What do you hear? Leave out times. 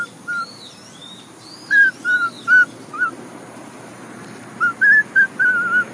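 A tune whistled in short, clear notes, some in quick runs.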